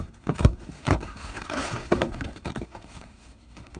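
A creased sheet of paper rustling and crinkling as it is handled, in several short irregular bursts.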